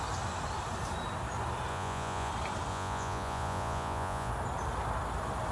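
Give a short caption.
Steady outdoor background noise, a low rumble with a hiss above it.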